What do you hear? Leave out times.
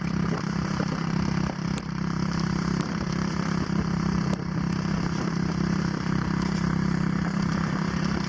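A quad bike's engine runs steadily as it tows a line of sleds over snow. Under it is a continuous hiss from the sleds sliding on the snow, with scattered small clicks.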